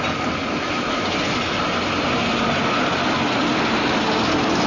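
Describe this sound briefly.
Class 08 diesel-electric shunting locomotive, with its six-cylinder English Electric diesel engine, running slowly past at close range.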